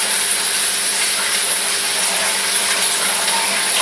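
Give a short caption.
Reef aquarium's water circulation running: a steady splashing and trickling of water, with a steady low hum beneath it.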